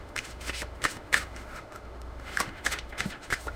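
A deck of oracle cards being shuffled by hand, the cards flicking and slapping against each other in an irregular run of quick clicks that grows busier in the second half.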